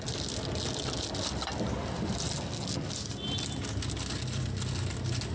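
Thin plastic bag crinkling and rustling as a new water pump is unwrapped, mostly in the first half, over a steady low engine hum.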